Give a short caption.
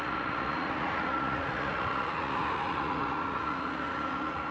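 Airbus A300-605R's twin turbofans running at low taxi power: a steady engine whine over a low drone.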